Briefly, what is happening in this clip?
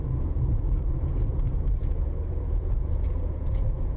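Car interior road noise picked up by a dashcam: a steady low rumble of engine and tyres from the moving car, with a few faint clicks or rattles.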